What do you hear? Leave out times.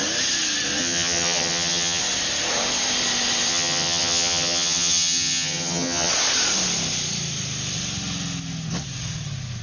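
Procharger-supercharged LS1 V8 of a Chevrolet Camaro SS being revved while the car stands.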